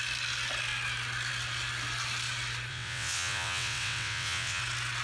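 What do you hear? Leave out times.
Battery-powered Magic Tracks toy car running along its plastic track, its small motor whirring and the wheels rattling.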